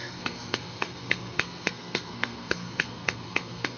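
Fingernail tapping on a small plastic toy kidney dish from a miniature doctor playset, in a steady, even rhythm of about three to four crisp taps a second.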